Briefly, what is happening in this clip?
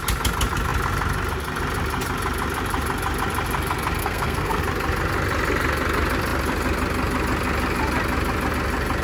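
Diesel tractor engines running under load, two tractors chained together in a tug-of-war.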